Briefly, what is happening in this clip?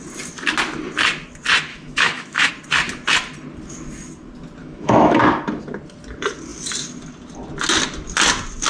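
Salt and pepper grinders twisted over a bowl of raw prawns in two runs of quick, evenly spaced grinding crunches, with a couple of knocks.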